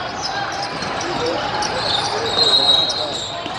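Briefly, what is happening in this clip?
Basketballs bouncing on a hardwood-style court with a steady babble of players' and spectators' voices echoing in a large indoor hall, and brief high sneaker squeaks now and then.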